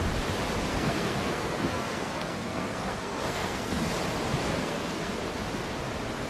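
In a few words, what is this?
wind and water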